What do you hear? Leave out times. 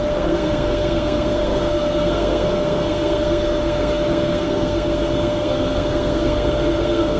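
Steady whirring of an electric fan motor running on, with a constant hum.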